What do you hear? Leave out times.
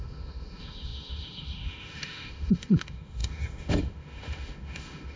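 Handling of a metal camping pot and its lid on a gas canister stove.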